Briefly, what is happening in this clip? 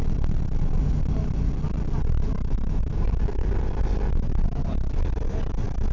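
Engine and road noise of a moving single-deck bus heard from inside the passenger cabin: a loud, steady low rumble.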